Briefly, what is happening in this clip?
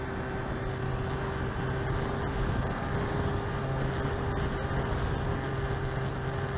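The Park 480 brushless electric motor and three-blade propeller of an RC foam-board plane drone steadily over wind noise, as picked up by the onboard camera.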